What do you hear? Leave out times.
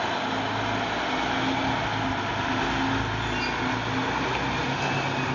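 Fire engine siren wailing.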